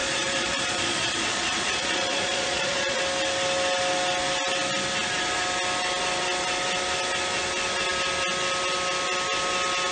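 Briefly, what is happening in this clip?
iRobot Roomba 618 robot vacuum running as it drives itself back to its charging dock: a steady motor whine over brush and suction noise.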